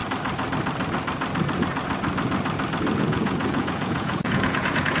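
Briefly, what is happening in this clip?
Single-cylinder diesel engine of a two-wheel walking tractor running with a steady, even knocking beat as the tractor works with its drive wheel in mud.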